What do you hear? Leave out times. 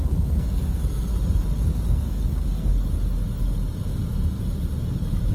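Steady low rumble of a moving car heard from inside the cabin.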